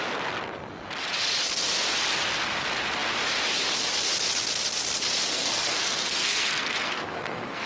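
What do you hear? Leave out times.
Wind rushing loudly over an action camera's microphone during a fast downhill ski run, mixed with the hiss of skis sliding over snow; the noise dips briefly a few times.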